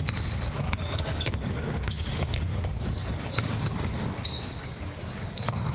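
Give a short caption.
Basketball dribbled on a wooden gym floor, with repeated sharp bounces and the short high squeaks of players' shoes on the court.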